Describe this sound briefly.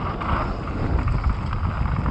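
Wind rushing over the microphone of a mountain bike descending a bike-park trail at speed, with a steady low rumble from the rolling bike and trail.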